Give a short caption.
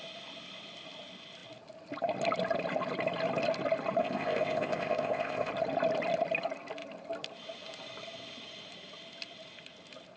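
Scuba diver breathing through a regulator underwater.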